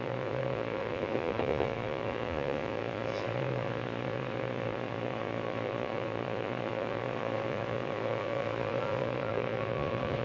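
Hyundai hydraulic excavator's diesel engine running at a steady working speed, a constant drone heard from the operator's cab while the machine digs.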